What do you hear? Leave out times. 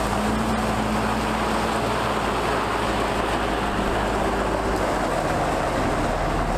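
Caterpillar C7 diesel engine of a Freightliner M2 water truck running steadily as the truck moves, with a continuous hiss of water spraying from its rear spray bar, fed by a PTO-driven pump.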